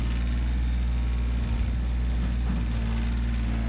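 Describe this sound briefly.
Kioti CK3510 compact tractor's diesel engine running steadily as it works the front loader and drives.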